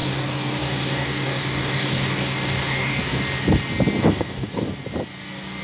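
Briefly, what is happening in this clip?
CNC vertical machining centre running a small drill into an aluminium block: a steady hum with high whines from the spindle and machine.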